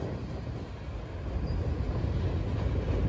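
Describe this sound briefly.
Freight train's gondola and hopper cars rolling past, a steady rumble of steel wheels on the rails.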